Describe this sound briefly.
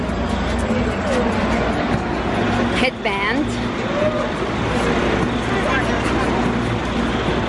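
City street noise dominated by the steady low rumble of a large vehicle's engine idling close by.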